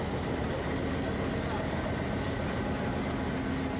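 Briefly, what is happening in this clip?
Diesel-electric locomotive and its express train passing close by: the engine runs with a steady hum, and the coaches' wheels roll on the rails in a continuous, even rumble.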